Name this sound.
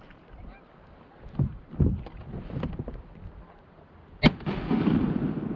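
shotgun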